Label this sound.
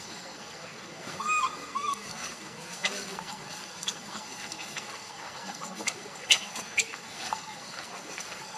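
monkey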